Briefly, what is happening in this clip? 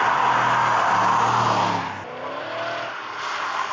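Cars driven hard through track corners: tyres squealing over the engines, in loud stretches that change abruptly several times.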